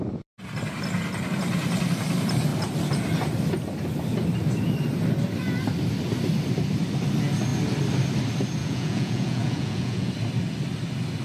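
Train of vintage passenger coaches rolling past close by, their wheels rumbling and clattering steadily over the rails with a few short squeals. The sound starts after a brief break about half a second in.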